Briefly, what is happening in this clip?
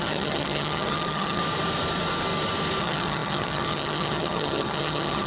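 Hkp 14 (NH90) helicopter's twin turboshaft engines and rotor running, heard inside the cockpit as a steady rush with a few high whining tones.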